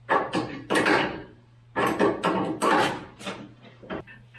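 Irregular metal clanks and knocks, about a dozen sharp hits in bunches with short ringing tails, then lighter clicks near the end: hand tools being worked on a large 1-13/16-inch hex-head nut on a steel tube-bumper swingout with an improvised wrench setup.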